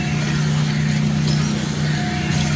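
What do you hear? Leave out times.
50-horsepower CM H-50 hybrid dual-shaft shredder running with its cutting chamber nearly empty: a steady low hum from the turning knife shafts, with a few light clicks from leftover sandpaper scraps.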